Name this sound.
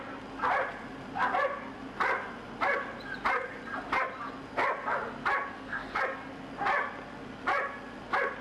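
dog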